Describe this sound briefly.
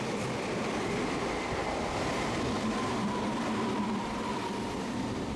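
Meitetsu electric train running through the station without stopping: a steady loud rush of wheels on rail with a faint high whine.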